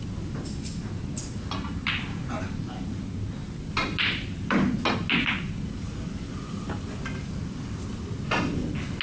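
Snooker balls clicking: the cue striking the cue ball, then sharp ball-on-ball clicks and knocks off the cushions. They come in two clusters, the loudest about four to five seconds in and another near the end.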